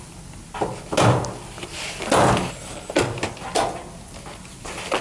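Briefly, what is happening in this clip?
Plastic locking tabs on a Whirlpool dryer's control console clicking and knocking as they are lifted up and snapped free by gloved hands. There are a number of separate sharp clicks.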